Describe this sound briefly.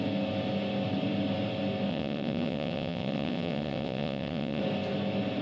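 Światowit M4 impeller washing machine running a wash: its SED-110-4 motor hums steadily with constant low tones while the impeller churns the soapy water and laundry in the tub.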